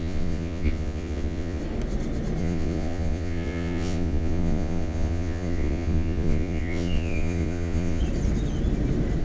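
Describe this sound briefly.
Polychromos colored pencil shading on a colouring-book page: a soft, continuous scratching of the pencil lead on paper.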